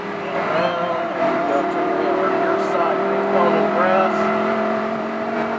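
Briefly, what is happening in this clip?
Supercar engine heard from inside the cabin, pulling at steady revs on part throttle.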